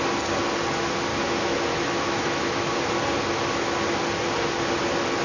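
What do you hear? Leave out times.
Steady drone inside a city transit bus standing with its engine idling and its ventilation fans running, with a few faint high clicks.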